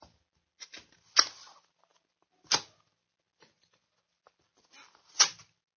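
Four short scrapes and taps of a thin cardboard retail box being handled and its end flap worked open by fingers, with near silence between them.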